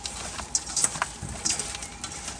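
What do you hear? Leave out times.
Hands tossing damp, seasoned oyster mushrooms in a stainless steel colander: quiet, scattered soft clicks and rustles of mushroom against mushroom and metal.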